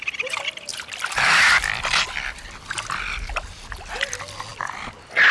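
Raccoon pawing in a water-filled glass fishbowl: water splashes and sloshes in short bursts, loudest about one and a half seconds in and again near the end, with a couple of short squeaky calls.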